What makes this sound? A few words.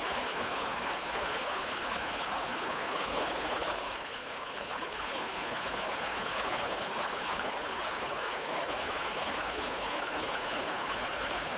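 rain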